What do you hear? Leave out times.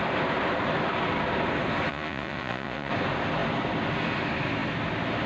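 Steady road, tyre and engine noise of a car being driven, heard inside the cabin.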